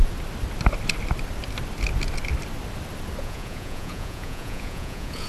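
Uneven low rumble of wind and movement on the microphone while a fish is fought on a bent spinning rod from a kayak. Over it come a few sharp clicks about half a second in, then scattered short high squeaks.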